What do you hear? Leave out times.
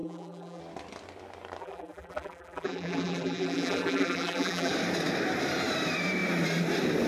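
Mitsubishi Lancer Evolution rally car's turbocharged four-cylinder engine racing on a hillclimb, revving up through the gears in quick rising steps. It fades as the car goes away.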